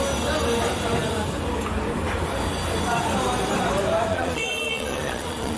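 Busy street ambience: several people talking in the background over a steady low traffic rumble, with a short vehicle horn toot about four and a half seconds in.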